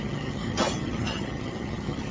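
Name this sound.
wooden board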